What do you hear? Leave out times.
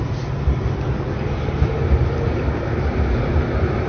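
Street traffic.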